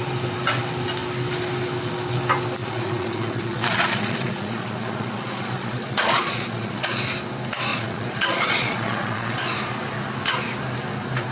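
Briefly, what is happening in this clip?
Eggs sizzling on a hot flat-top griddle with a steady hiss. A metal spatula scrapes and clicks against the griddle now and then, over a steady low hum.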